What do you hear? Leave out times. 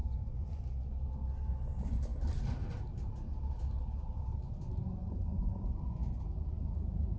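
Vehicle in motion.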